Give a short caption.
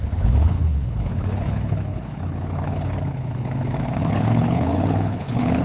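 Rock-crawling 4WD's engine revving hard in repeated rising and falling bursts as it climbs over rocks.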